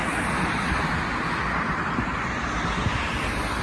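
Road traffic noise, a steady hiss and low rumble of passing vehicles.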